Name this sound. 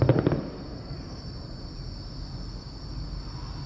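fireworks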